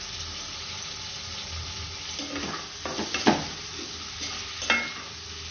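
Potatoes and tomato pieces sizzling in oil in a metal kadhai while a spatula stirs them, with a few sharp knocks and scrapes of the spatula against the pan.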